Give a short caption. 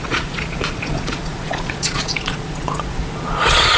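Kongguksu's cold soy-milk broth slurped from the rim of a large bowl.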